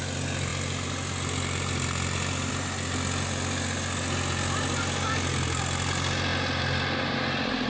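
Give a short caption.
Massey Ferguson 7250 tractor's diesel engine running steadily under load as it drives a rotavator puddling a flooded paddy.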